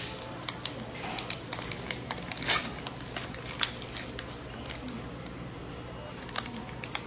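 Steady low hum with scattered short clicks and crackles, the loudest a little under three seconds in.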